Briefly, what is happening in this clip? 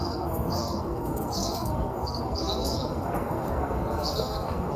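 Small birds chirping.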